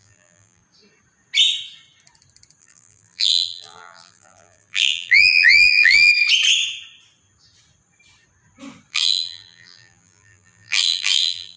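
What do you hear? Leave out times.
Crimson rosella calling.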